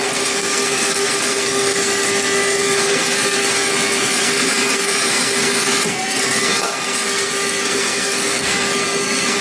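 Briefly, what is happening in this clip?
Cricket bowling machine's spinning wheels running steadily.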